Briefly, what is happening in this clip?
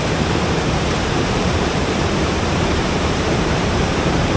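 Mountain stream cascading over mossy boulders in small waterfalls.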